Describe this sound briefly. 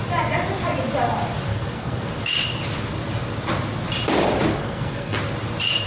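A bat striking balls during hitting practice.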